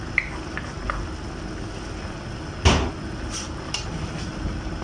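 Wooden spatula knocking and clicking against a pan of stir-fried vegetables as the dish is stirred: a few light clicks at first, one louder knock about three seconds in, then two smaller ones.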